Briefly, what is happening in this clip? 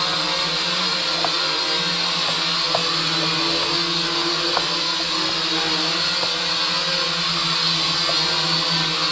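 Small toy quadcopter's four electric motors and propellers whirring steadily as it flies, with a few faint clicks.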